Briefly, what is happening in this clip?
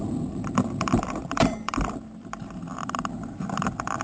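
Low rumbling road and wind noise from a moving bicycle.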